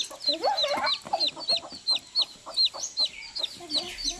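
Young chickens peeping: a steady run of short, high, falling cheeps, about four a second, from several chicks at once.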